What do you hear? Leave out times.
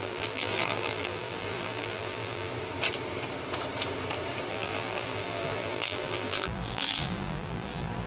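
Loose 9 mm stainless snap-off cutter blade drawn down the edge of an upright sheet of A4 paper, giving faint scattered ticks and light paper scrapes as it cuts.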